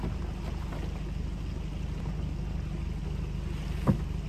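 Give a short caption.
A tent fly and its pole being handled: faint rustling and clicks over a steady low rumble.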